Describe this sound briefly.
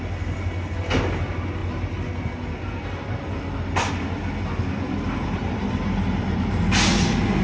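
Inside an Indian Railways First AC sleeper coach: the steady low rumble and hum of the train, with three sharp knocks.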